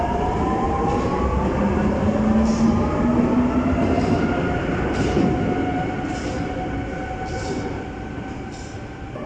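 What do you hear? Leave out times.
MF88 Paris Métro train running with its traction motors whining, the whine rising in pitch as the train pulls away.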